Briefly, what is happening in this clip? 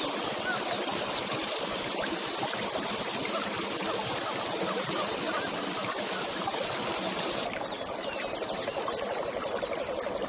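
Hot-spring water gushing from a stone spout, a steady rushing noise.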